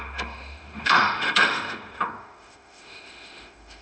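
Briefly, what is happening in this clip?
Steel combination wrenches clicking and scraping on the nut of a Racingline adjustable front sway bar end link as it is tightened, with one wrench holding and the other turning.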